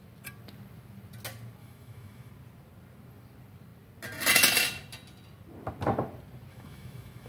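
Thin steel sheet sample clattering as it is handled and set down: a few faint clicks, then one loud metallic clatter lasting under a second, and a shorter second clatter about a second and a half later.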